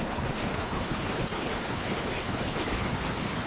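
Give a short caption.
Creek water rushing: a steady, even hiss.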